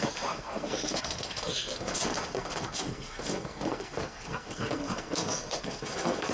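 Wild boar piglets making soft calls and short squeaks, with rustling and small knocks as they move about.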